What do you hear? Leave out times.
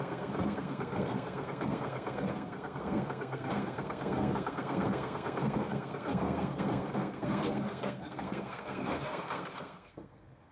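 Hotpoint Aquarius 6 kg washing machine running with a load of drink cans and bricks: a steady motor hum under continuous irregular clattering and banging as the load tumbles in the drum.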